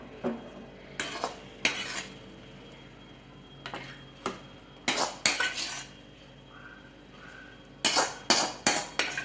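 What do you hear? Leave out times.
A steel ladle and spatula scraping and knocking against an iron kadai and a serving bowl as cooked drumstick masala fry is scooped out and served. It comes in irregular clusters of sharp clatters.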